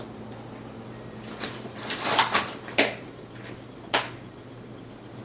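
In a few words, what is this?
painting supplies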